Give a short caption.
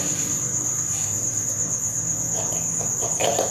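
Crickets chirping in a steady high trill throughout. Scattered knocks and scrapes of a knife on a wooden cutting board as a snakehead fish is cut.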